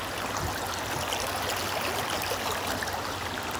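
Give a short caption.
River water running over shallow rapids, a steady rush.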